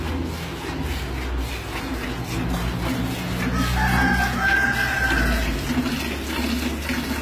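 Rooster crowing once, about three and a half seconds in and lasting a second and a half, over a low steady hum. Beneath it, a Holstein cow is milked by hand, with milk squirting into a pail.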